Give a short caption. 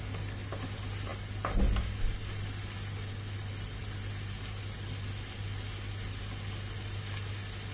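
Corned beef and onions sizzling in a nonstick frying pan while a wooden spatula stirs and scrapes, with scattered knocks of the spatula against the pan.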